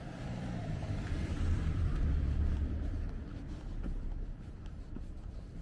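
A small car driving past on a narrow street. Its engine and tyres grow louder to a peak about two seconds in and then fade, with the engine note falling as it goes by.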